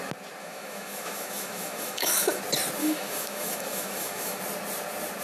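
Two sharp clicks near the start, then a short cough-like sound from a person about two seconds in, over a faint steady hiss.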